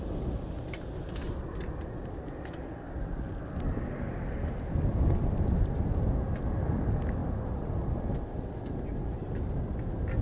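Boeing 737-800 climbing away after takeoff, its twin CFM56-7B turbofan engines heard as a deep jet rumble. The rumble swells about four seconds in.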